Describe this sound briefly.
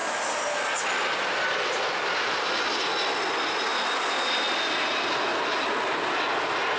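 Boeing 747-400 with Rolls-Royce RB211 engines passing low overhead on landing approach.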